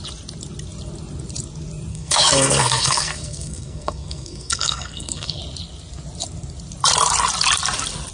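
Water poured from a cup into a stainless steel saucepan: two short pours, one about two seconds in and one near the end, with light drips between.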